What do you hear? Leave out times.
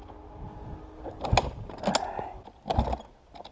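Dirt bike handled at a standstill, with a string of irregular knocks and clatter.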